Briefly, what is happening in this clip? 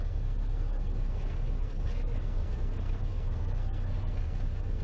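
Piper PA-28's piston engine running throttled back on the landing rollout, heard inside the cabin as a loud, steady low drone.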